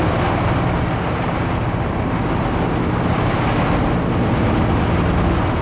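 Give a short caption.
Hino Profia heavy truck's diesel engine running steadily, heard from inside the cab, under an even hiss of heavy rain and wet road noise.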